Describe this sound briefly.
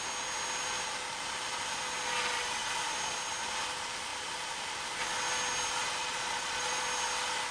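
Router spindle of a BobsCNC E3 desktop CNC running at speed while its V-bit carves stars into wood: a steady high whine over cutting noise, dipping slightly a few times as the load on the bit changes.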